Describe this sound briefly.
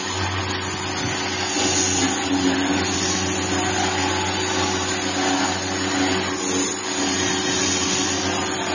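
High-pressure water jet hissing steadily against a fishing boat's hull as it blasts off barnacles and moss, with a steady machine hum underneath.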